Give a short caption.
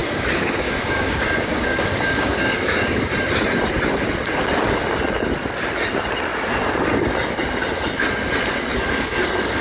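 Double-stacked container freight wagons rolling past, with a steady noise of wheels on rail.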